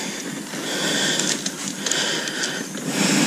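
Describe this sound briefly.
Yamaha Raptor 660 quad rolling downhill with its engine dead, tyres crunching on a dirt and gravel trail, with a few sharp knocks and rattles at irregular moments. No engine is running, because the motor has failed and only clicks when they try to start it.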